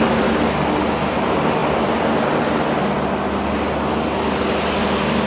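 Insects chirping in a fast, even, high-pitched pulse over a constant hiss and a low steady hum.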